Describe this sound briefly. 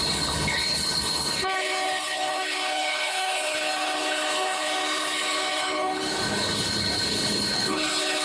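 Diesel freight locomotive's multi-chime air horn sounding a series of long and short blasts. Between the blasts, the passing freight cars rumble and clatter along the rails.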